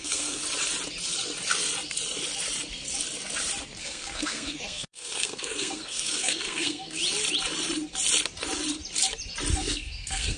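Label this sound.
milk squirt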